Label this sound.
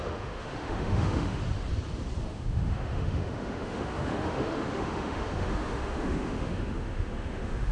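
ocean waves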